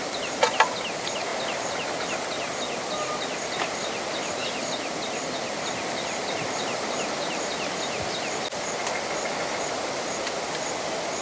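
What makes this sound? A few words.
swallow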